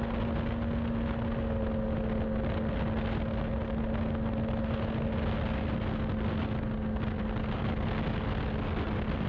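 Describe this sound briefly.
Open-cockpit gyroplane's engine throttled up for takeoff.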